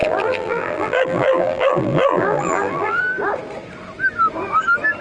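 Several puppies yipping and whining over one another in a dense run of short, high rising-and-falling cries, thinning to a few sharp yips and cutting off suddenly near the end.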